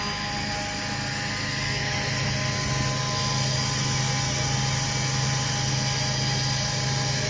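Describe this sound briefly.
A few clicks and knocks.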